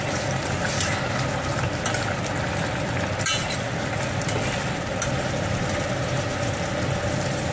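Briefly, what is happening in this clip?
Soy-braised chicken and boiled eggs simmering in a stainless steel pot, the sauce bubbling and sizzling steadily as it reduces.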